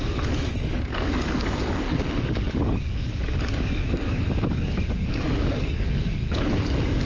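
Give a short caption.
Mountain bike riding fast down a dirt trail: steady rushing wind noise on the action camera's microphone over the rumble of the tyres, with occasional knocks as the bike hits bumps.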